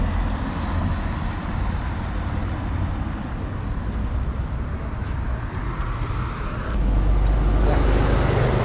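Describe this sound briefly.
Street traffic: a steady rumble of cars on the road.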